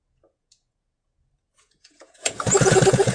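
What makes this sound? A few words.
recoil starter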